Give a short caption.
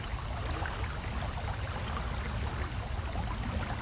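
A stream running steadily, a continuous babble of water over a low rumble.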